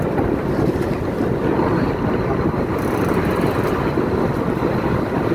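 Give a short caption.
Steady wind noise on the microphone over a boat's engine running and the sea washing along the hull.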